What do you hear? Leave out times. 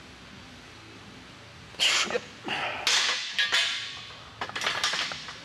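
A powerlifter's sharp, forceful breaths while bracing under a loaded barbell for a squat.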